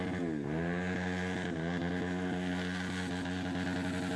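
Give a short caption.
Dirt bike engine revving hard, its pitch dipping and climbing back up several times as the throttle is eased and opened again.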